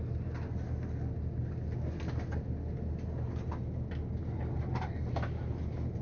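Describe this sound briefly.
Steady low drone of a standing passenger train, heard from inside the carriage, with scattered short bird calls over it.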